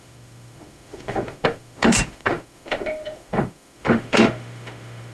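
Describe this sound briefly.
Foley effects performed live to picture: a series of separate knocks, clicks and thuds like footsteps and a door being handled.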